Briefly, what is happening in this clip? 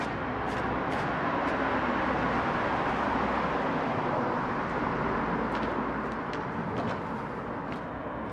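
Road traffic noise, with passing vehicles swelling and fading one after another.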